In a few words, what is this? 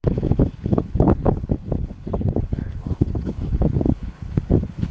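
wind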